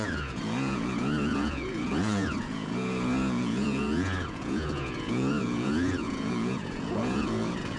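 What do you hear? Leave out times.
Two-stroke enduro dirt bike engine being ridden over rough ground.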